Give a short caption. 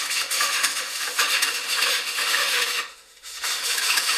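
Bowl gouge cutting the outside of a large green-wood bowl spinning on a wood lathe.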